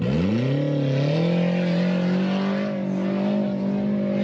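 Off-road 4x4's engine revving hard: the revs dip right at the start, climb over about a second, then hold steady and high.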